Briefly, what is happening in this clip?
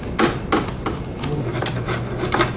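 A few faint, scattered clicks as a Phillips screwdriver drives the mounting screws into a dishwasher's front housing, metal tool on screw heads and bracket.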